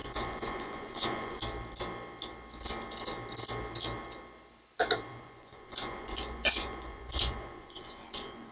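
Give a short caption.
Small metal tool parts being handled: a long irregular series of faint sharp clicks and clinks.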